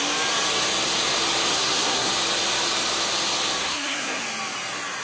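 Electric food processor running loudly, chopping canned whole peeled tomatoes; its motor tone drops in pitch about three and a half seconds in.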